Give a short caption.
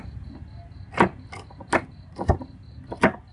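Cleaver chopping green onions on a wooden chopping board.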